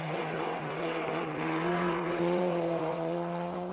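Ford Cortina Mk1 race car's four-cylinder engine pulling hard up a hill, its pitch rising slowly as it accelerates, with a hiss of tyres on soaking-wet tarmac.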